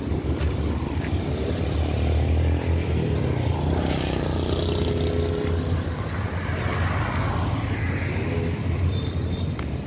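Roadside traffic: a motor vehicle passes close by about three and a half seconds in, its engine rising and fading, over a steady low rumble.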